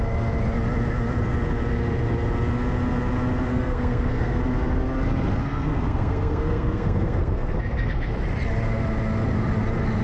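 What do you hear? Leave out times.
Go-kart engine heard from onboard, its revs climbing along the straights and dropping off into the corners several times over, with a steady rush of wind and road noise.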